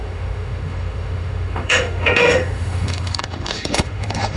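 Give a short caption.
Metal parts of a grain cart's unloading auger knocking and clinking as it is taken apart.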